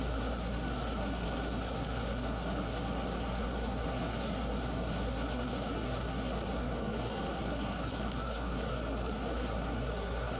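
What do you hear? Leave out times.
Steady machine hum with a few held tones.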